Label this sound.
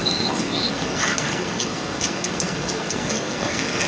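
knife, bird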